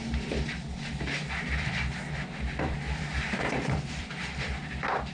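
Low steady room hum with a few faint short knocks and rustles; the sharpest comes about five seconds in.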